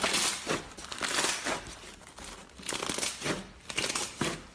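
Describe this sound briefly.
Hands squeezing and kneading a large lump of slime.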